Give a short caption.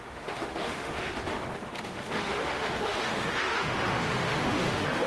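Komatsu excavator demolishing a building: timber and debris cracking and crashing over the machine's rumble, mixed with the steady hiss of a water hose spraying the rubble.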